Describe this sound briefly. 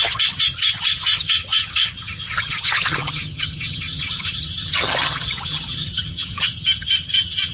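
Hands splashing and groping in shallow muddy water, with scattered short splashes.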